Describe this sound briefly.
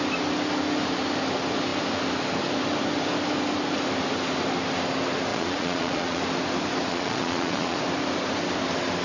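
International Baler TR12-T100 two-ram baler running while baling corrugated cardboard.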